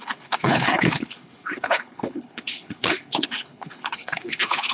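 Plastic wrap crinkling and tearing as a small Select hockey card box is unwrapped and its cardboard flap pried open. The crackles and rustles come irregularly, loudest about a second in, with a sharp snap about three seconds in.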